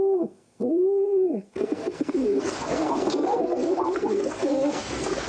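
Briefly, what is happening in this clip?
Pigeons calling: two long, smooth rising-and-falling coos, one after the other.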